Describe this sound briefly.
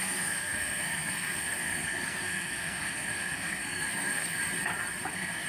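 Sawmill band saw running and cutting timber.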